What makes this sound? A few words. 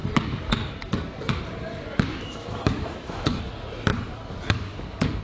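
basketball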